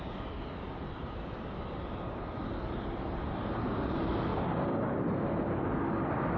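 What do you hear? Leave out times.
Airbus A350-900 jetliner's two Rolls-Royce Trent XWB engines at takeoff thrust as it rolls down the runway, lifts off and climbs toward overhead: a steady jet noise with a thin high whine.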